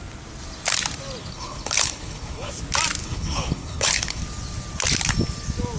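Sharp hand claps in a steady beat, about one a second, as players keep time during a group warm-up drill.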